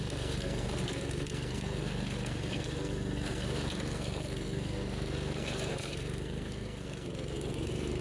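Toro 53 commercial mower's 5 HP Suzuki engine running steadily under load as the blade cuts through dry grass and small saplings, with a rapid scatter of clicks and snaps from chopped brush and debris hitting the deck.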